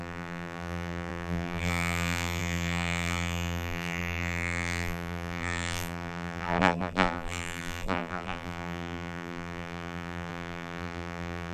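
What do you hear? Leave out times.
Backhoe's diesel engine running as the hydraulic boom and bucket dig, its hum rising now and then under load.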